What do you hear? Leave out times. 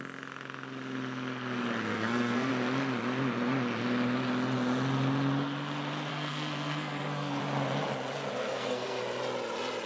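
Diesel semi truck engines working at full power under heavy load while pulling a weight-transfer sled, with a slowly wavering engine note and a high whine. First a Kenworth pulls.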